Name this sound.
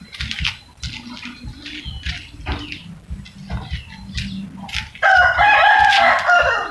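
rooster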